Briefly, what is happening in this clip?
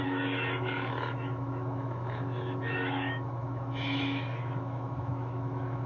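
Lightsaber sound board (Verso) in a Saberforge Reliant hilt playing its steady low electric hum through the hilt's speaker. Several smoothswing swooshes swell and fade over the hum as the hilt is waved.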